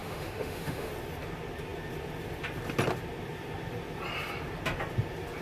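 A steady low rumble with a few sharp knocks and clunks, about two and a half seconds in and again near the end, from handling the large sheet-metal drum just slid out of a clothes dryer.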